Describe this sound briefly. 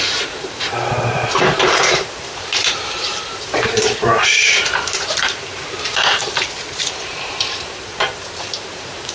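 Metal tools and brake parts handled by hand: scattered clicks and clinks of metal on metal.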